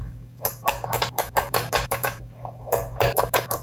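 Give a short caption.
Small metal magnetic balls being handled: squeezed, pulled apart and snapped together by hand, in a run of sharp clicks and short rattling bursts with brief pauses between.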